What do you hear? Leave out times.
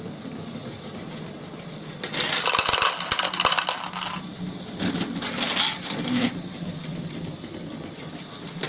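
LEGO Great Ball Contraption train module running: small plastic LEGO balls clatter and rattle over plastic LEGO parts in repeated bursts, over the steady whir of a LEGO electric motor.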